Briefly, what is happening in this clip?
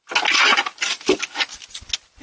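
Scuffling and scraping of movement on icy wooden steps at a chain-link kennel gate.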